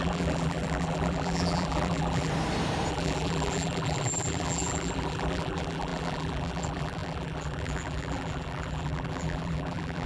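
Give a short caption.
City street traffic with a 1920s Peter Witt-type tram running on its tracks: a steady rumble of wheels and road noise, with a low motor hum that rises and falls several times.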